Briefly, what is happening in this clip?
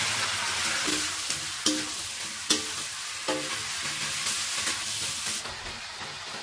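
Chicken and small potatoes sizzling as they fry in a pan.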